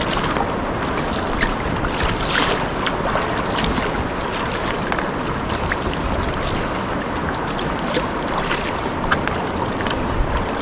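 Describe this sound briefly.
Sea kayak paddling on calm sea: the paddle blades dipping on alternate sides, with irregular drips and small splashes over a steady wash of water along the hull.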